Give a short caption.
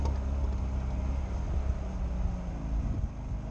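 Lada Niva's four-cylinder engine running under load while driving off-road, heard from inside the cabin as a steady deep drone.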